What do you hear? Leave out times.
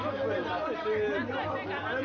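Several people talking at once in loud, overlapping chatter, over a steady low hum.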